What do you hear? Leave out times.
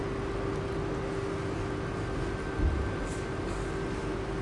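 Steady machine hum with fan-like hiss from the running body-contouring (cryolipolysis/cavitation) machine, one constant mid-pitched tone over the noise.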